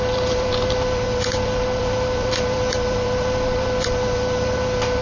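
About four sharp, isolated clicks of computer keys and mouse buttons, spaced irregularly, over a steady electrical hum and faint microphone hiss.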